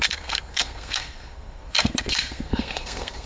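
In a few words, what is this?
shotgun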